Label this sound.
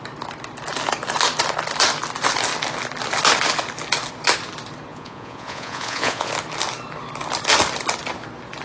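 plastic bag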